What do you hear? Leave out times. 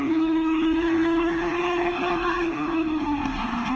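2005 Yamaha R6's 600 cc inline-four running hard at high revs, its pitch rising and falling with the throttle, with three brief sharp dips in revs. Wind rush sits under the engine.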